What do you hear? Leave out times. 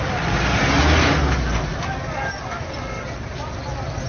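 Street traffic: vehicle engines and road noise under a crowd's faint voices.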